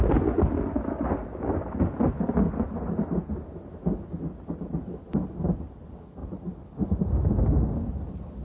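Thunder rumbling, with irregular crackles. It is loudest at the start, dies down around five and a half seconds in, then swells into a second rumble about six and a half seconds in.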